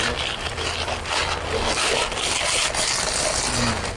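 Plastic bag rustling and crinkling as it is handled, in several short bursts, with light knocks of things on a wooden table.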